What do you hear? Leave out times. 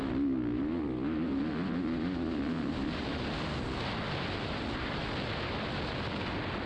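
Motocross bike engine heard from an onboard camera, running hard with the revs rising and falling as the rider works the throttle around the track.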